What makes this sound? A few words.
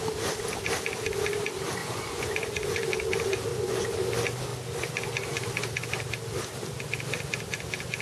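ticking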